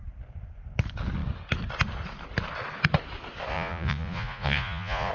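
A rapid, irregular series of about ten sharp bangs and cracks, starting about half a second in, some coming in quick pairs, over a low rumble.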